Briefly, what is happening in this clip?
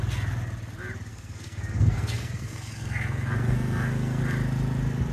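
A small engine running steadily.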